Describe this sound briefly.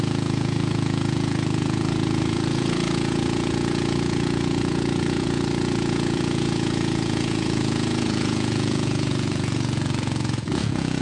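Small motorcycle engine running steadily with a rapid, rattling firing note while the bike is ridden carrying three people.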